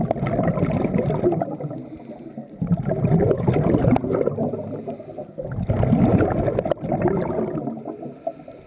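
Scuba diver breathing through a regulator underwater. Each exhalation sends out a burst of bubbles lasting about two seconds, and the bursts recur about every three seconds with quieter inhalation gaps between.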